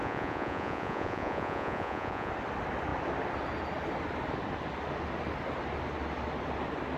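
Steady rumbling noise of road traffic on the bridge overhead, with no distinct events.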